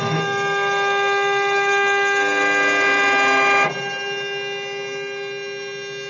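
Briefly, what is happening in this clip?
CNC router spindle running with a steady high whine while it carves a wooden cylinder turning on the rotary axis.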